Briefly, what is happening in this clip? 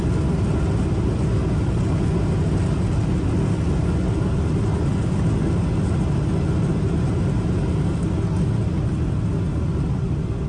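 Steady low rumble of a Boeing 777-300ER's GE90 engines and airflow, heard from inside the passenger cabin.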